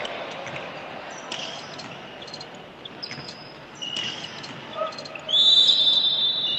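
A volleyball referee's whistle blown in one long, steady, high blast about five and a half seconds in, the signal to serve, ringing in a large echoing sports hall. Before it come a few scattered knocks and faint distant voices.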